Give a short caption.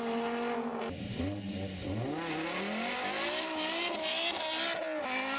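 BMW M6's V10 engine through an Eisenmann race exhaust and straight pipes, very loud.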